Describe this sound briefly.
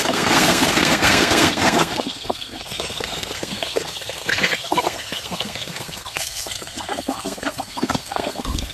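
A flock of chickens clucking while pecking at grain.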